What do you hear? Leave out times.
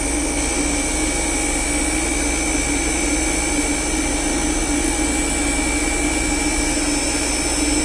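Cruise N Comfort 12-volt mini-split air conditioner running with a steady whir and hum under a high whine while refrigerant is charged into it from a can.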